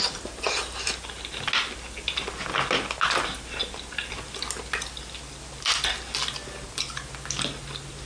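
Close-miked chewing and mouth sounds of eating, mixed with scattered short clicks and cracks as king crab leg shells are handled and pulled apart. The sharpest crack comes about five and a half seconds in.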